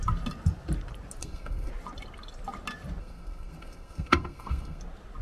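Pour-over coffee dripping through a paper filter into a mug: scattered small drips, with a sharper tap about four seconds in.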